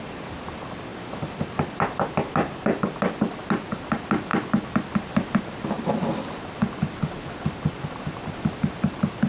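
A paintbrush tapping on a hard surface in quick runs of light knocks, about four or five a second: a run of about four seconds starting about one and a half seconds in, and a shorter, softer run near the end.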